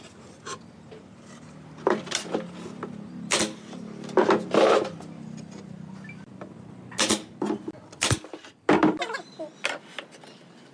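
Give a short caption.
A brad nailer firing sharp shots into pine boards, mixed with knocks of the boards being handled on a wooden workbench. The clicks come in irregular clusters.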